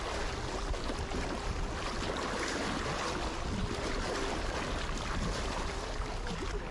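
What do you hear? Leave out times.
Small waves splashing against shoreline rocks.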